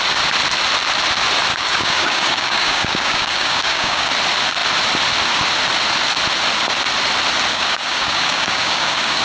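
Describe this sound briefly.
Steady rain falling on a canvas poncho-tarp shelter (a waxed Soviet Plash Palatka rigged over a tarp), a constant hiss with scattered sharper drops striking the canvas.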